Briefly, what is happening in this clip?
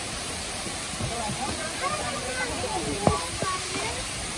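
Indistinct voices of several people talking and calling at a distance, with no clear words, over a steady background hiss.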